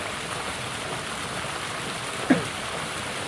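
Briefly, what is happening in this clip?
Shallow river water running over rocks, a steady rush.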